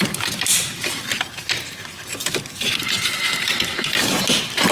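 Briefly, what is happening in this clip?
Plastic brake booster vacuum pipe being slid and worked out from among the engine-bay parts: irregular clicks, taps and rattles.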